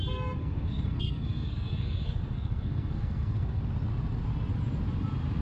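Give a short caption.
Riding a Honda CBR250R single-cylinder motorcycle in slow, dense traffic: a steady rush of wind and engine rumble.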